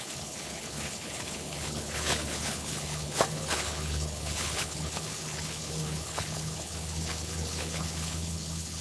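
Thin plastic bags rustling and crinkling as whole fish are wrapped and the bags twisted shut, with a few sharp crinkles standing out. A faint steady low hum runs underneath.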